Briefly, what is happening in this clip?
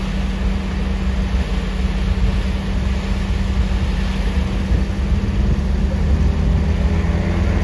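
4x4 vehicle driving off-road.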